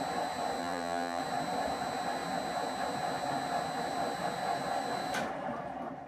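Hi-Power geared-head lathe running steadily at about 85 rpm with a heavy faceplate load, its gears and cut making a steady mechanical noise over a high, steady whine from the variable-frequency drive. About five seconds in there is a click, the whine cuts off as the drive is switched off, and the machine runs down.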